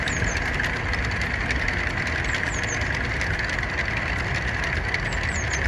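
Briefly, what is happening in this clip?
G-scale model train running on garden track: a steady hum of motor and gears with wheel noise on the rails.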